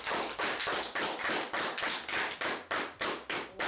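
Two people clapping their hands in a steady rhythm, about three to four claps a second.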